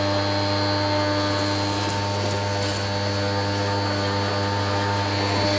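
Hyundai 1400-watt electric pressure washer running steadily: a carbon-brush motor and pump hum with a high whine, over the hiss of the water jet spraying solar panels. Near the end it cuts off and the motor winds down, as the auto-stop shuts the pump when the spray gun trigger is released.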